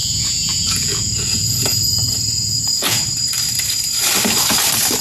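A dodos harvesting chisel on a long pole striking into an oil palm's crown: one sharp chop about three seconds in, then several quicker strikes near the end. A steady high insect drone runs underneath.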